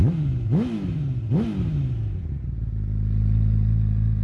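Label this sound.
motorcycle engine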